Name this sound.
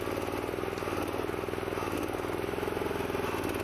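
small engine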